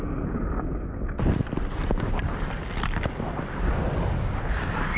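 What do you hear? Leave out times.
Ice hockey skates scraping and carving across the ice, with sharp clicks of a hockey stick striking the puck and the ice.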